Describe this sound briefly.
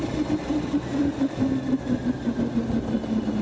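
Electric go-kart's Motenergy ME0708 motor whining under power, mixed with tyre and wind rumble.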